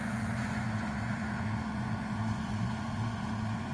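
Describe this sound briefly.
John Deere 6620 Turbo combine running steadily while harvesting corn.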